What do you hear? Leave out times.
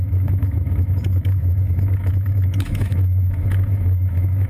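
Steady, loud low rumble of wind and road vibration picked up by a GoPro camera mounted on a bicycle's seat post while riding over wet pavement, with small knocks from bumps in the road.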